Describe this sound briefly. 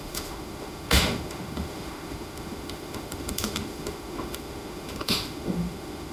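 Scattered sharp clicks and small ticks of a plastic vape casing being handled and pried open with the tip of a small precision screwdriver, with three louder clicks spread through.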